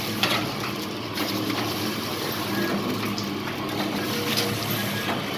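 Automatic salt packing machine running: a steady motor hum under an even hiss, with scattered light clicks.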